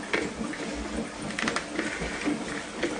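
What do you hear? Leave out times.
Taro root slices frying in hot oil.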